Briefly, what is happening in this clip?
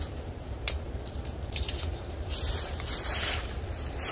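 Dry twigs and small branches snapping as they are broken off trees by hand, with dry leaves crunching. Several sharp cracks.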